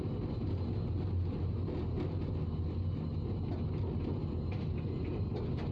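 ZCUP-30 diesel-electric locomotive running, heard from its cab: a steady low rumble from the engine and the train rolling slowly over the track, with a few faint clicks.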